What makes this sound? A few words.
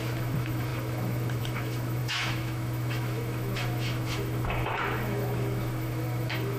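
animal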